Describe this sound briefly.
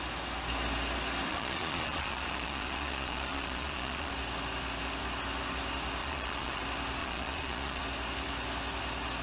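Delivery box truck's engine idling with a steady hum.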